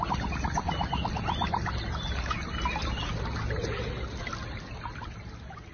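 Water trickling and sloshing around a husky lying in a shallow muddy puddle, with a quick even run of short ticks, about seven a second, in the first two seconds. The sound fades out near the end.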